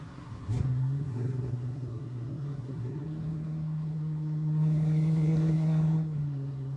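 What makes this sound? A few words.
car engine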